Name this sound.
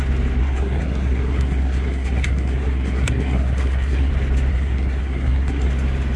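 engine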